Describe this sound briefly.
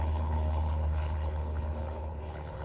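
Small single-engine, high-wing propeller plane flying low past, its piston engine and propeller buzz swelling to a loud peak. The pitch drops as it goes by.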